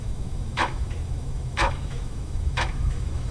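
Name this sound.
clock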